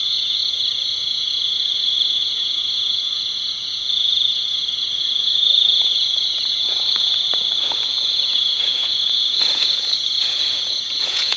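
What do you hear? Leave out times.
Crickets in a steady night chorus, a constant high trill with a fine pulsing texture, over scattered rustles and soft steps through grass.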